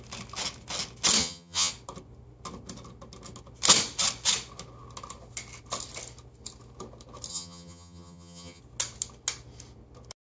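Irregular clicks, taps and light clatter as a plastic wall outlet and its metal mounting screws are handled and pulled out of the electrical box.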